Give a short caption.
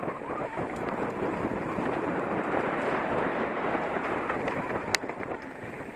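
Mountain bike descending a dirt singletrack: a steady rush of wind on the microphone mixed with tyre and trail rumble, with two sharp clicks of the bike knocking over the ground.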